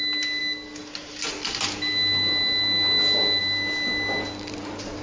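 Coins dropping through the coin slot of a coin-operated Speed Queen commercial washer, a quick cluster of metallic clicks about one and a half seconds in. A long steady high-pitched tone follows from about two seconds in, over a steady low hum.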